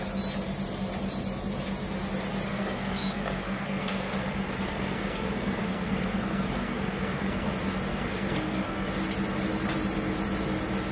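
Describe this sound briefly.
Meat searing in hot oil in a nonstick frying pan: a steady sizzle, over the steady hum of an induction cooktop.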